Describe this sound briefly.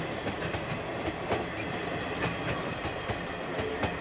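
C12-class steam tank locomotive (C12 66) passing with its coaches.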